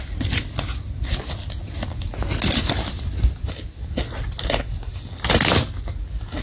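Dry branches being snapped off by hand while twigs and dead leaves crackle and crunch underfoot, with two louder cracks, about two seconds in and about five seconds in.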